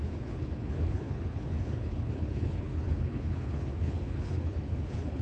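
Train rolling along the elevated tracks: a steady low rumble, with faint regular wheel clicks coming in about three and a half seconds in.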